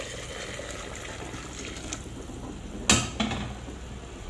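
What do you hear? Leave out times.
Hot water being poured into an aluminium pot of chicken and turnips, a steady splashing fill.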